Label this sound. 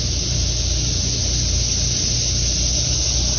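cicadas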